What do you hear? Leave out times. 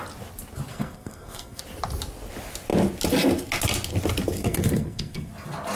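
Scattered metallic clinks and knocks of a hand tool and parts against a washing machine's sheet-metal base and motor mount.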